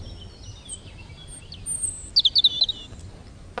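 Birds chirping: a few thin, high calls, then a quick run of short notes about two and a half seconds in.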